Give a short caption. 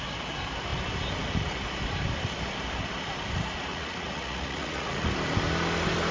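A low, uneven rumble.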